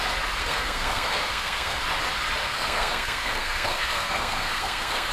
fröndenberg, niederheide, garage of family harms
set up of the installation of finnbogi petursson - filling in the water